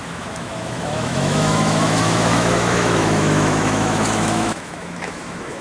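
A motor vehicle's engine running close by, rising in pitch about a second in and then holding steady, cut off abruptly near the end.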